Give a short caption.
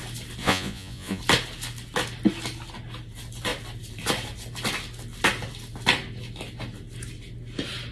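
Tarot cards being shuffled and handled at a table.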